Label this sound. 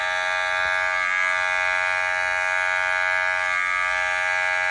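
hair clippers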